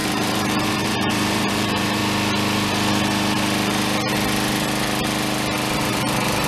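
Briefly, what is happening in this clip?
Troy-Bilt TB350-XP 21-inch mower's 7.75 HP Briggs & Stratton OHV engine running at a steady speed.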